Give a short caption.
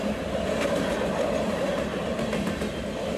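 Freight train of covered hopper cars rolling past at close range: a steady rumble with wheel clatter from the cars' trucks passing over the rail.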